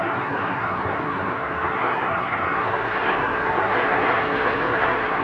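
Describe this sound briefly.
Steady wash of motorway traffic crossing a high viaduct, the tyre and engine noise of passing vehicles blending into one continuous sound.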